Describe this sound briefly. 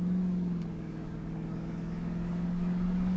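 Ford 5.0-litre Windsor V8 heard from inside the cabin, pulling the car up to speed.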